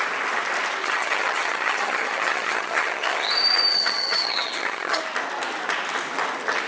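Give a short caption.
Audience applauding, with a few high whistles rising in pitch at intervals.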